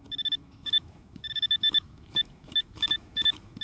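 Handheld metal-detecting pinpointer probe beeping in short, irregular high-pitched bursts as it is worked through loose soil, signalling a metal target close to its tip.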